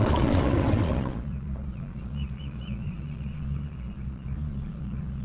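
Wind rumbling on the microphone, cutting off suddenly about a second in. Then a quieter steady low hum, with a bird trilling briefly.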